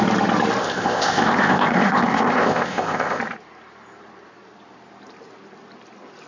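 A motor cruiser passing close by, its engine running and water churning loudly; the sound cuts off abruptly about three and a half seconds in, leaving only faint background.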